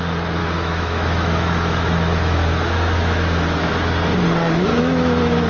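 Steady low engine hum, heard from inside a vehicle cab, while a travelift boat hoist moves past.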